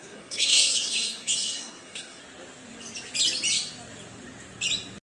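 Birds chirping in about five short, high-pitched bursts, over a faint murmur of voices. The sound cuts off suddenly near the end.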